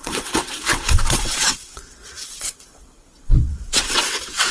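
Hands handling packaging in a cardboard box: light clicks, taps and rustles of a foam sheet and the box, then a soft thump about three and a half seconds in, followed by rustling as the monitor is handled in its foam insert.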